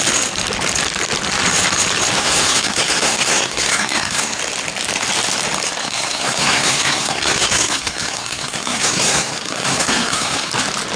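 Clear plastic bag crinkling as it is shaken and tipped out, with small plastic K'nex pieces clicking and clattering onto a pile of parts on a wooden table.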